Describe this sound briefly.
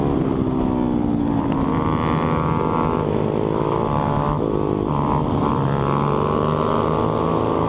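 Stomp 140 pit bike's single-cylinder four-stroke engine at racing speed, heard from on board.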